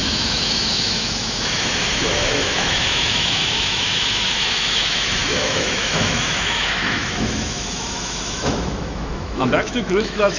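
Steady hiss from inside the HELLER HF 3500 5-axis machining centre while it carries out its pallet exchange, easing off a little near the end.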